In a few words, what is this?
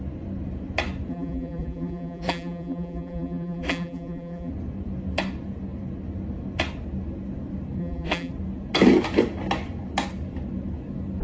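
metronome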